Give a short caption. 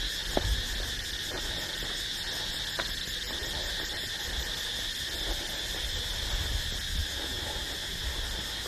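Steady chorus of insects at dusk, a continuous high buzzing and trilling in several pitches, with irregular low rumbles underneath.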